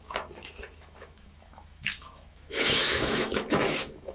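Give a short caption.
Close-miked eating sounds of a fried chicken leg: crunchy bites into the fried coating, wet chewing and lip smacks.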